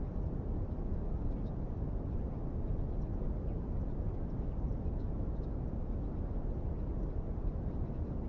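A steady, low rumbling noise with no pitch or rhythm, even in level throughout.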